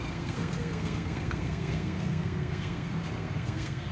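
Steady low rumble of background noise, traffic-like, with a few faint clicks.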